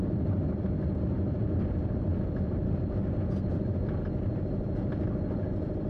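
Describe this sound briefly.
Train running, heard from inside the driver's cab.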